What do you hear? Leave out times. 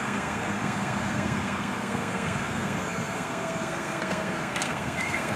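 New Holland T7.270 tractor's six-cylinder diesel engine running steadily.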